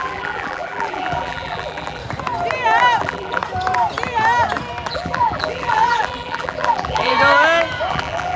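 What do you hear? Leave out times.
Basketball play on a hardwood court: sneakers squeak in short rising-and-falling chirps that come in clusters, a ball bounces, and voices call out in the gym.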